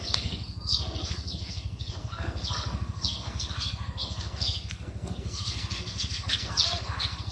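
Small birds chirping, short high chirps repeating every half second or so.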